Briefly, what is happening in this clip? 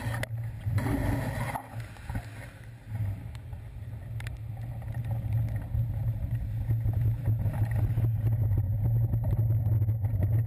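Steady low rumble of wind and road vibration on a handlebar-mounted GoPro Hero 2 in its housing as a bicycle rides over wet pavement.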